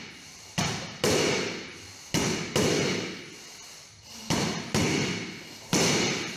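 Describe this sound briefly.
Training sword striking a hanging heavy punching bag in repeated, irregular blows, about twenty in all and sometimes two in quick succession.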